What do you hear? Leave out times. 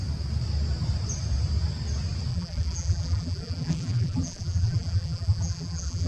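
Steady high-pitched insect drone.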